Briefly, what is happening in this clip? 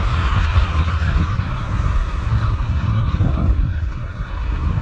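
Loud, steady wind noise rumbling on the microphone, mixed with road noise, as heard while riding a bicycle.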